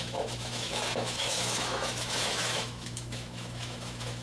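Tissue paper rustling and crinkling as it is handled and pulled away, in irregular bursts that are busiest from about one to three seconds in, then softer.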